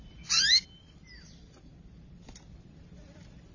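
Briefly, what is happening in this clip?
Olive-backed sunbird calling.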